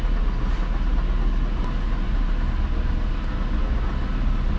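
Car engine idling, a steady low rumble heard inside the cabin.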